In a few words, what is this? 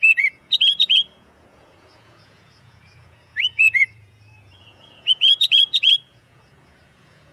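bulbul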